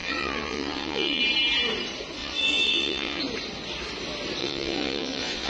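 A flock of fantail pigeons cooing, many low rolling coos overlapping one another, with two short high-pitched calls about one and a half and two and a half seconds in.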